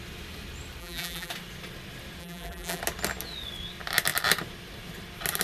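Wooden parts of a hand-cranked wooden bird automaton clicking and clattering in about four short, rapid clusters as the crank handle is fitted and turned. A bird chirps faintly a few times in the background.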